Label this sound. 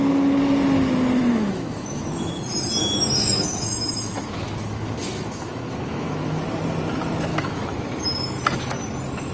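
garbage truck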